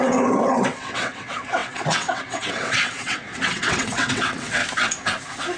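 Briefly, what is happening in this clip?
Staffordshire bull terrier growling and barking in five short bursts, with fainter clicking and panting between them.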